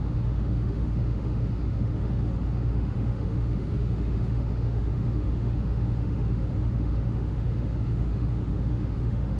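Steady low drone of a semi-truck's engine and road noise, heard inside the cab while cruising on the highway.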